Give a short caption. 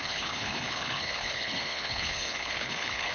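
Dual-action (DA) sander running steadily with a high whine as it scuffs the painted gas tank of a Suzuki Hayabusa with 320-grit paper, dulling the paint so primer will stick. It starts suddenly at the outset.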